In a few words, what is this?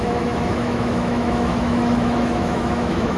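train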